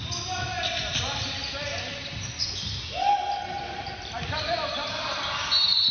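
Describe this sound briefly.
Basketball bouncing on a hardwood court, with players' voices calling out, echoing in a large hall.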